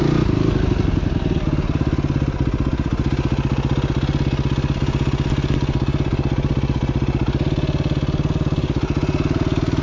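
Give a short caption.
Dirt bike engine running, heard from on the bike, its pitch rising and falling again and again as the throttle is opened and closed along the trail.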